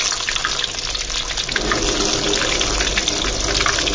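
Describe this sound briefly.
Flour-coated tempeh slices frying in hot oil in a wok.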